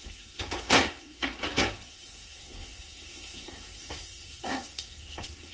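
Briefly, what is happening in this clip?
Moose round steaks searing in a hot frying pan with a steady sizzle. Several sharp clinks and knocks of dishes cut through it.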